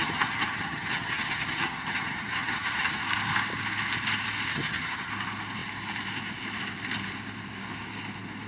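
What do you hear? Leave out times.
Sugarcane harvester's diesel engine running steadily under load as the machine cuts through standing cane.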